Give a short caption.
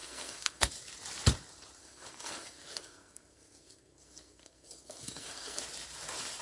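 Dry bamboo leaf litter crunching and rustling under footsteps and hands, with scattered light knocks.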